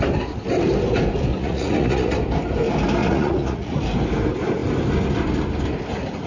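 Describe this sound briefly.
Freight train of loaded centerbeam flatcars rolling past: a steady rumble of steel wheels on the rails with frequent clicks as the wheels pass over the joints.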